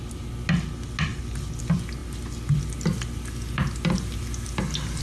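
Sliced garlic and whole chillies frying in hot ghee in a non-stick pan for a tempering, with a faint sizzle. A wooden spatula stirs them, giving about a dozen irregular sharp clicks and light knocks against the pan.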